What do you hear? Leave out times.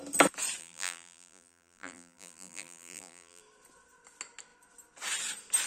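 Roasted whole spices being ground with a grinding stone on a flat stone slab (shil-nora): short rasping strokes of stone on stone.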